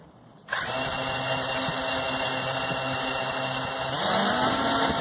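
C-Fly Faith 2 quadcopter's brushless motors and propellers starting suddenly about half a second in and running steadily with a motor whine. Near the end the pitch rises and falls once before the motors stop.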